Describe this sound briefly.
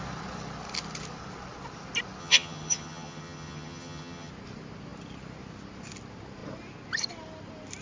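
A motor vehicle passing.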